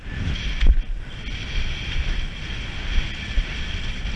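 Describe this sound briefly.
Cross-country skis hissing steadily over packed snow, with wind buffeting the microphone.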